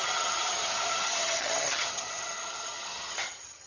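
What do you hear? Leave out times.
Electric log splitter's motor and hydraulic pump running with a steady whine.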